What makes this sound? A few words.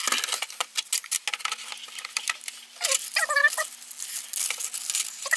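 monitor housing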